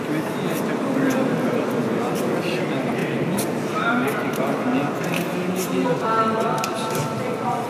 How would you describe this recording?
Very heavy construction works in the Oostende station, cold and foggy weather. On the platform 5 a train is leaving the station to Eupen.